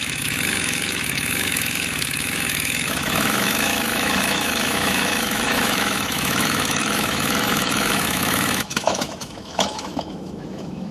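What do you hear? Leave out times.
KTM moped's small two-stroke engine being pedal-started.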